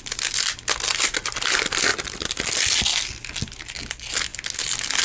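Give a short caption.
Wrappers of 2020 Panini Donruss football card packs being torn open and crinkled.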